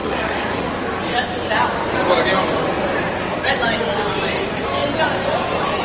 Civic Center / Little Tokyo, Los Angeles, Kalifornien, USA - LA - union station, big hall
LA - union station, big hall; passengers and customers passing by, announcements;
CA, USA, 24 January 2014